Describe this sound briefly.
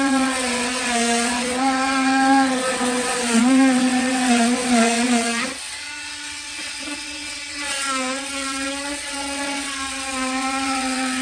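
Oscillating multi-tool cutting into wood siding: a steady pitched hum whose pitch sags each time the blade bites.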